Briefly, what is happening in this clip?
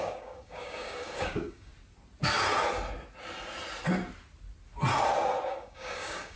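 A person breathing hard while exercising.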